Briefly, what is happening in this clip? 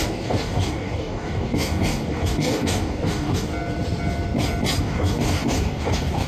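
Freight train wagons rolling past, their wheels clacking over rail joints in uneven clusters of clicks over a steady low rumble.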